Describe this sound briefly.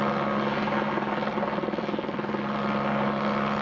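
Helicopter hovering with its rotor and turbine running steadily at a constant pitch.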